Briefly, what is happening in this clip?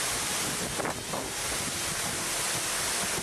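Waterfall rushing steadily: a loud, even noise of falling water.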